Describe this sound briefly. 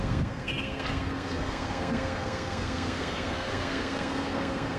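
Demolition excavator's diesel engine running steadily, a constant hum with a few sharp knocks through it.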